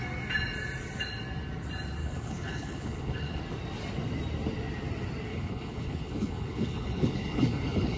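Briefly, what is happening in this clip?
An Amtrak passenger train rolling past close by behind an ACS-64 electric locomotive: a steady rumble of car wheels on the rails with rail clicks.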